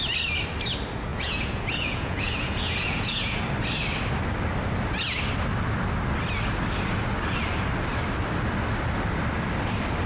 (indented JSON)
{
  "title": "cologne, stadtgarten, hochzeitskutsche auf weg - kcologne, stadtgarten, hochzeitskutsche auf weg",
  "date": "2008-05-02 15:15:00",
  "description": "stereofeldaufnahmen im september 07 nachmittags\nproject: klang raum garten/ sound in public spaces - in & outdoor nearfield recordings",
  "latitude": "50.95",
  "longitude": "6.94",
  "altitude": "-1",
  "timezone": "Europe/Berlin"
}